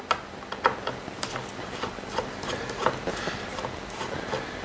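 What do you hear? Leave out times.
Screwdriver backing out screws from a Kirby G4 vacuum's plastic housing, with irregular small clicks and knocks as the plastic parts are handled.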